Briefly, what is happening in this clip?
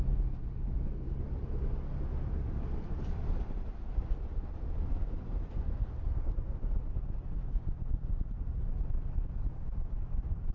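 Steady low rumble of a Ford Bronco's engine and tyres while driving, with wind buffeting the microphone.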